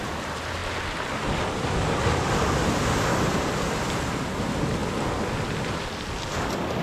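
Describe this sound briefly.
Sea waves washing and breaking.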